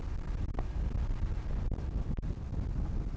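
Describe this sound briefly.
Wind buffeting the microphone of a camera carried on an open motor vehicle on the move, over a steady low engine drone. The wind swells into louder gusts several times.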